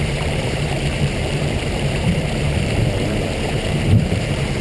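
Steady low mechanical hum from a fish-stocking truck, over the hiss of water churning in its oxygen-aerated tank. A brief low bump comes a little after four seconds in.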